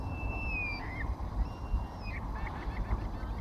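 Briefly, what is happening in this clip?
Gulls calling.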